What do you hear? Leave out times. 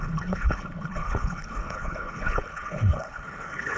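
Underwater water noise picked up by a submerged camera's microphone: gurgling and bubbling with scattered clicks. It swells loudest in the later part.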